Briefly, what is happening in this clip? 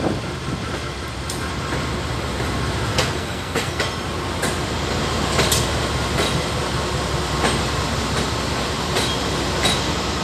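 VIA Rail passenger train departing and rolling past: a steady low rumble of wheels on rail with many sharp clicks over rail joints and a few faint wheel squeals.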